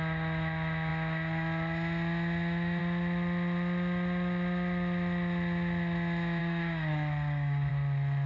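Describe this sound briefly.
The OS 55 AX two-stroke glow engine of a model aerobatic plane, heard from on board, runs at a steady high throttle with its pitch gently wavering.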